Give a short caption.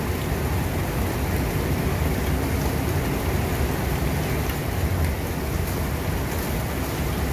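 Steady rain falling, an even hiss of drops.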